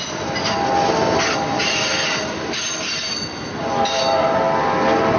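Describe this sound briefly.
An Amtrak passenger train passing close by.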